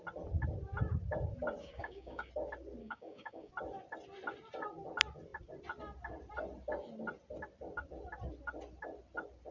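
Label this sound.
ticking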